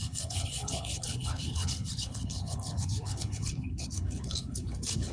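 Knife blade scraping quickly along a mudfish's skin and scales in short repeated strokes, several a second, a dry rasping sound, as the fish is scaled and cleaned.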